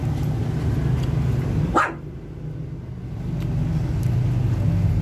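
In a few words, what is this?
dog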